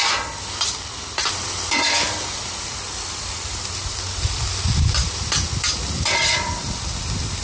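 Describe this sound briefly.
Metal spatulas scraping and clacking on a flat top griddle at irregular intervals as diced steak and vegetables are pushed together and mixed, over a steady sizzle from the low heat.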